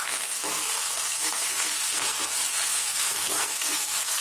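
Cold basmati rice with tofu and peas frying on high heat in a frying pan: a steady sizzle, with a wooden spatula stirring through it.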